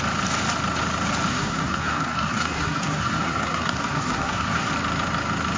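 Farm tractor engine idling steadily: a low rumble with a steady high whine over it.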